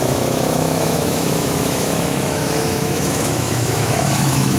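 Steady low drone of a running vehicle engine.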